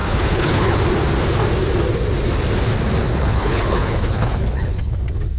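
Wind buffeting the roller coaster's onboard camera microphone over the rumble of the train running on its steel track. Near the end the wind noise eases and a few sharp clicks start as the train slows onto the straight toward the station.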